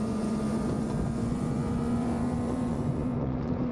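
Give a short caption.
Honda CBR1000RR's inline-four engine running at a steady cruising note under way.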